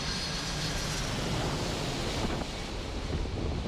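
Jet engine noise of a KLM Boeing 747 passing low overhead on landing approach, a high engine whine fading out about a second in, with heavy wind buffeting the microphone.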